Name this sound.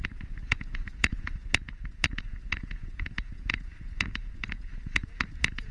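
leash clip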